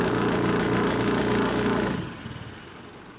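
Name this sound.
washing machine motor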